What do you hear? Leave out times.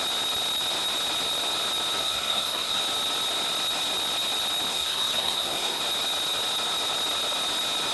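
Steady, high-pitched aircraft turbine whine of jets running on the flight line, with a piercing whistle-like tone.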